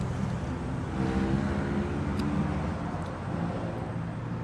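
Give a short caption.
Street traffic: a steady engine hum over road noise.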